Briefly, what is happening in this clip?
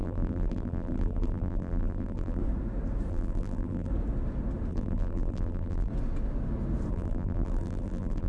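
Car driving along a city street: a steady low rumble of road and engine noise, with a few faint ticks now and then.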